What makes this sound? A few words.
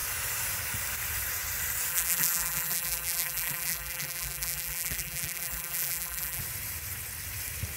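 frying food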